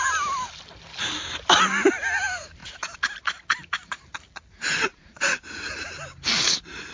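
People stifling wheezy, gasping laughter in short bursts, with splashing of water.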